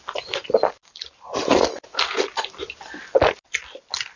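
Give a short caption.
Close-miked eating of Jolly Pong puffed-wheat cereal and Oreo cookies soaked in milk.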